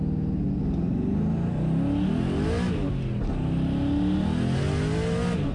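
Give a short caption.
Twin-turbo V8 of a Saleen Mustang with a manual gearbox accelerating hard, heard from inside the cabin. The engine note climbs in pitch and drops back at each upshift, several times over.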